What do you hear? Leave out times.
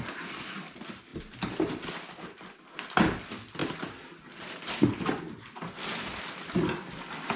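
Cardboard box flaps and inner packaging being pulled open and handled: irregular knocks and scraping rustles of cardboard, a few sharper thumps among them.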